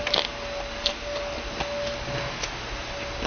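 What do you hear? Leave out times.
Close-up chewing of crispy roast pork belly with the mouth closed: scattered sharp crunches and wet clicks at an uneven pace, over a faint steady hum.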